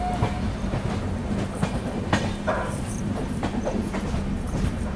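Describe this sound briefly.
Passenger train running, its wheels knocking irregularly over rail joints above a steady low hum.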